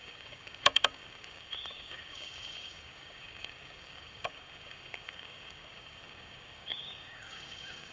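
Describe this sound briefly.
Steady rain falling in woodland.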